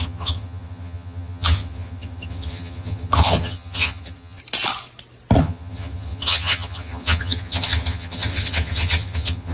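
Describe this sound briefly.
Hands opening a Triple Power Push Pop candy.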